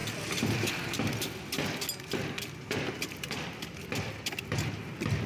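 Street noise: a low rumble with many short knocks and clicks scattered through it.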